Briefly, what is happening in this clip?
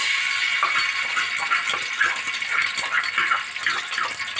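Ginger-garlic paste sizzling as it goes into hot oil and butter in a steel pot.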